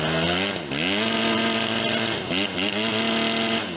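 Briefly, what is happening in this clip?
Kawasaki KX250F's single-cylinder four-stroke engine accelerating hard through the gears, the pitch climbing and dropping back at each shift, over and over.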